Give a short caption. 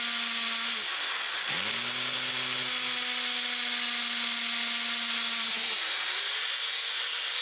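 Hammer drill with a 3/16-inch masonry bit boring steadily into brick.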